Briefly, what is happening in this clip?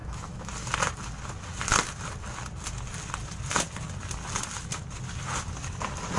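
Plastic parcel wrapping crinkling and tearing as it is cut with a knife and pulled open by hand.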